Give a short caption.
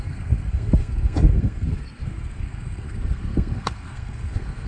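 Wind buffeting the phone's microphone in uneven gusts.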